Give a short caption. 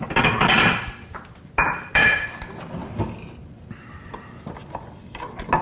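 A stainless steel pan and metal utensils clattering and clinking on a gas range's grates as the pan is handled.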